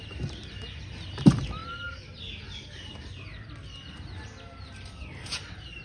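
Birds chirping over and over in short high descending calls, with a sharp click or knock about a second in and a fainter one near the end.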